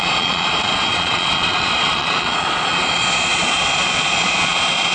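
Heat gun blowing hot air over a freshly ground plastic weld on a polyethylene kayak hull: a steady fan whir with a high whine.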